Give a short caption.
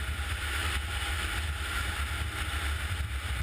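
Snowmobile engine running steadily at speed, its pitch drifting slightly up and down, under a heavy low rumble of wind on the microphone.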